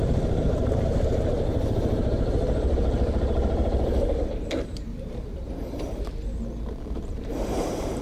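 Yamaha Ténéré 250's single-cylinder four-stroke engine idling as the bike stands, then switched off with the key about four and a half seconds in; the running noise drops away with a short click.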